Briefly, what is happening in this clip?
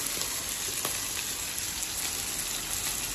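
Beef pieces sizzling in fat on a ridged electric grill plate.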